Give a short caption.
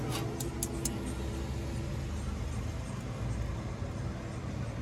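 An engine running steadily, a low even hum.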